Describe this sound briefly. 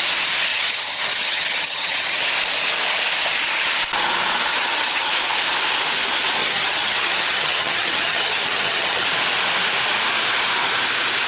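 HO scale model passenger train running on its track: a steady rattling whir of the locomotive's motor and the wheels on the rails.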